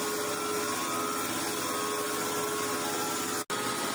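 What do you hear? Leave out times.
Haas VM2 CNC mill cutting titanium under flood coolant: a loud, steady machining sound with several held tones over the hiss of coolant spray.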